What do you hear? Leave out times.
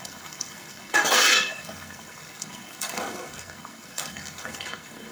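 Spatula stirring thick, boiling curry gravy in a kadai, the gravy sloshing.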